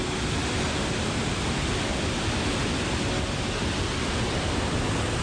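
Large waterfall with a great volume of water coming down from a height: a loud, steady rush of falling water.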